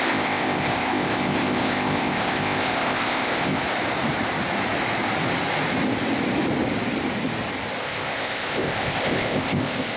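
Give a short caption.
Tidal river water rushing and churning through a sluice gate opening, a steady loud roar of turbulent flow. The flow is there because one gate leaf failed to close against the rising tide.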